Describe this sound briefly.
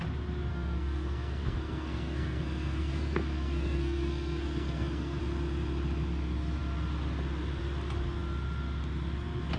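Volvo ECR58D compact excavator running steadily while it digs, swings and lowers its bucket of mud, with a high tone coming and going over the engine. A few short knocks.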